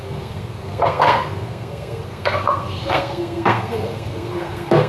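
Small plastic kitchen containers and lids being handled and set down on a counter: about seven light knocks and clacks spread irregularly, two of them louder, about half a second in and about four and a half seconds in.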